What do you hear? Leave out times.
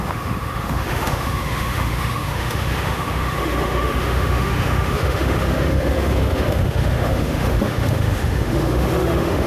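Small motorcycle engine running as the bike rides along a dirt road, with wind on the microphone.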